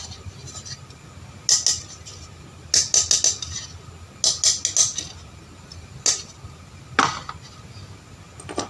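Hard plastic toy animal figures clicking and knocking against each other and a plastic tub as they are handled: quick runs of sharp taps, then a few single knocks.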